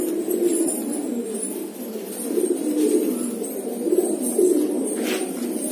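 Many Deobandi pigeons cooing at once, a continuous overlapping low burble with no pause.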